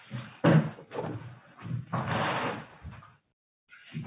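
A sharp knock about half a second in, followed by rustling and shuffling noises, with the sound cutting in and out abruptly.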